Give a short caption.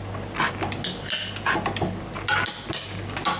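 Hand-cranked metal meat grinder forcing strawberry cream cake through its auger and cutting plate: irregular clicks, knocks and scraping of metal parts working through the soft cake. A faint steady low hum runs underneath.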